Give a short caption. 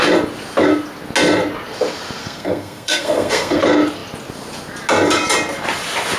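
A utensil stirring in an enamelled cooking pot, clinking and scraping against the pot's sides and bottom.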